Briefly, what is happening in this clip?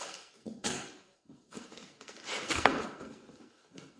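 Cardboard carton being handled and opened.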